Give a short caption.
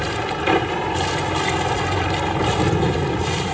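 Fishing boat's engine running steadily, a constant drone.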